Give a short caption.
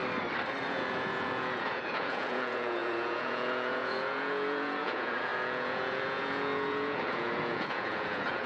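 Ford Fiesta Rally3's turbocharged 1.5-litre three-cylinder engine heard from inside the cabin under hard driving. The revs climb and fall back several times, over a steady rush of tyre and road noise.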